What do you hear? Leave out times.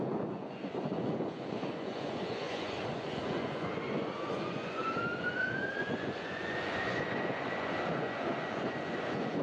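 Jet airliner's engines running over a steady rush.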